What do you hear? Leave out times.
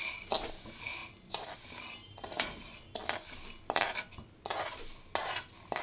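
A steel spoon scraping dry-roasted lentils and barley out of a pan and tipping them into a stainless-steel mixer-grinder jar: repeated metal scrapes with the grains rattling into the jar.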